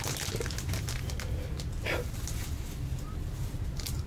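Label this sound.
card wrapper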